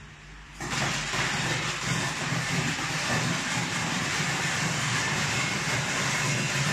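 Raisin colour sorting machine switched on from its touchscreen: about half a second in, a loud steady mechanical running noise with a low hum starts suddenly and holds, as the feeder and chute begin to run.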